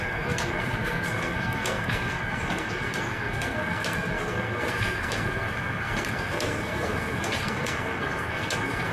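Tulumba dough extruding machine running with a steady whine and hum, punctuated by frequent sharp clicks as its cutting head chops off pieces of extruded dough.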